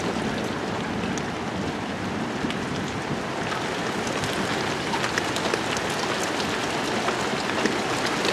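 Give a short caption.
Steady heavy rain pattering on leaves and on a pond's surface, a dense, even hiss of drops.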